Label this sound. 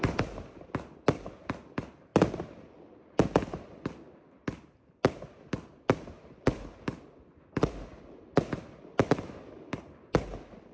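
fireworks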